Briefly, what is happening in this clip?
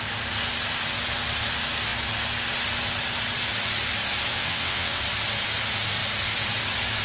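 Probat G75 coffee roaster's cooling tray at work after the roast: the cooling fan draws air through the roasted beans while the stirring arms turn them, a loud, steady rushing hiss over a steady low machine hum.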